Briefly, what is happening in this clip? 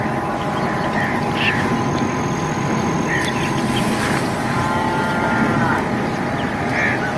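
Crows cawing now and then in the open countryside.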